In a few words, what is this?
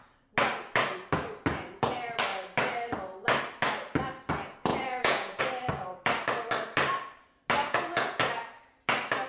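tap shoes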